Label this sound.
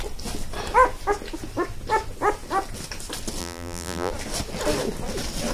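puppy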